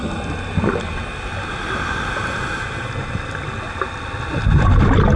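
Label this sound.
water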